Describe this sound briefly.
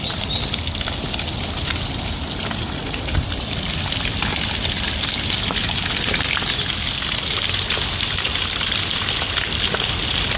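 Water splashing from a drain pipe outfall down a stone wall into a brick culvert channel, a steady hiss that swells as the outfall is approached, peaks while it is close, and fades after it is passed, leaving the quieter flow of the channel.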